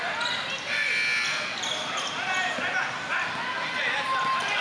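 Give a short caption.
Indoor basketball game: a ball dribbling on the court under overlapping shouts and chatter from players and spectators, echoing in a large gym.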